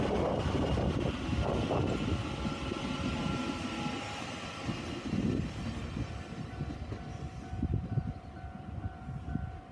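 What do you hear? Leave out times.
Taiwan Railways TEMU2000 Puyuma tilting electric train running past on the track, a continuous rumble of wheels on rail with irregular clacks over the joints.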